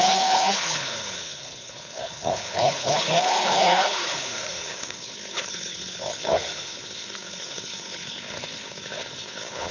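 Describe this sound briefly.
Stihl MS 250 two-stroke petrol chainsaw revving up and down in repeated bursts as it is swung through brush and undergrowth.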